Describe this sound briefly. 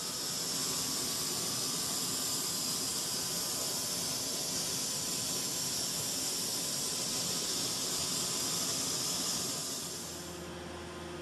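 CNC micro milling machine cutting: a steady high hiss from the spindle and tool at work.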